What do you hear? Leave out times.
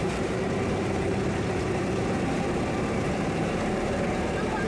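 Passenger boat's engine running with a steady hum, with indistinct voices of people aboard.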